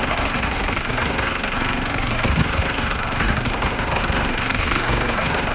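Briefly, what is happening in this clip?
1985 Mercedes-Benz 190D 2.2's four-cylinder diesel engine (OM601) idling steadily with the bonnet open, which the owner considers running nicely at 305,000 miles.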